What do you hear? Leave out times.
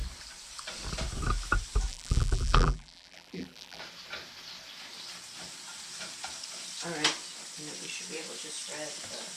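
A spatula stirring and scraping ground meat as it sizzles in a frying pan.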